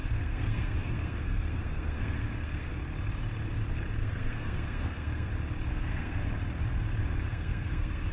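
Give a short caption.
Honda ATV engine running steadily under way, with a constant rushing noise over it.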